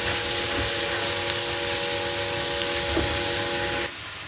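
Soaked, drained chana dal (split chickpeas) sizzling as it fries in oil in a kadhai, stirred with a silicone spatula. The steady sizzle cuts off abruptly about four seconds in.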